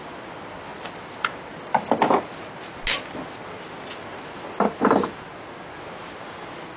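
Small knife cutting into a green branch: a few groups of quick clicking cuts and one sharp, much louder click about three seconds in.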